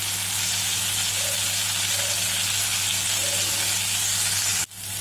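Marinated seer fish (anjal) steaks shallow-frying in oil in a pan, a steady sizzle. It cuts out for an instant about five seconds in, then carries on a little quieter.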